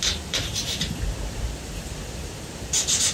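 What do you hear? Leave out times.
Pastel pencil scratching across textured pastel paper in quick, short, repeated strokes, laying in fur. The strokes come in two main runs.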